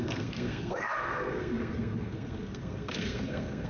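Kendo fencer's kiai, a short loud shout about a second in, then a single sharp crack a couple of seconds later from bamboo shinai striking.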